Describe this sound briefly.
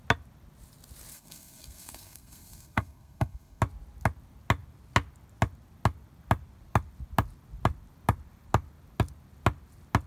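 Hatchet chopping into wood: two single strikes.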